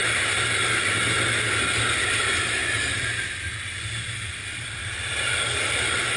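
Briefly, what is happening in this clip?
Freight train passing close by, hauled by a Class 185 electric locomotive.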